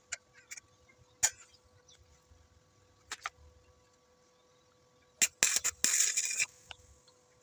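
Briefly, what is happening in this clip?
MIG welder laying short tack welds on steel tubing.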